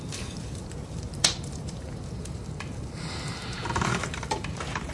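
Wood fire crackling quietly, with scattered small pops and one sharp pop about one and a half seconds in. A soft rustling noise rises briefly around three to four seconds in.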